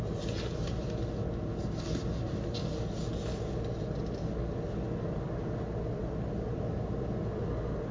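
Cardboard gatefold record jacket rustling as it is handled and turned over, a few short scrapes in the first half, over a steady low hum.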